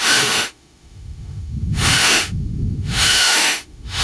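Cordless drill driving decking screws into a pine board frame, running in four short bursts of about half a second each.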